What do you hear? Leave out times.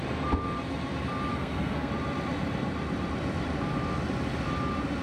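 Shantui DH17 crawler bulldozer's diesel engine running steadily under load while pushing earth.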